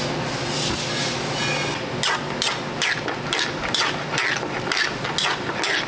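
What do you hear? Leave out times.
Restaurant kitchen noise: a loud, steady rumble of kitchen equipment.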